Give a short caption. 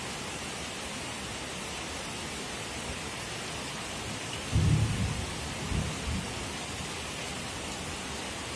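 Steady heavy rain hissing.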